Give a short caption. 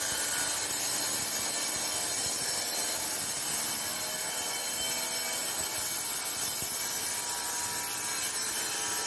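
Steady, harsh rasping noise like a tool sawing or grinding.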